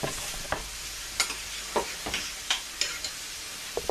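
A utensil knocking and scraping in a pan as a sauce is stirred, in a dozen or so irregular clicks, over a steady sizzle of food frying.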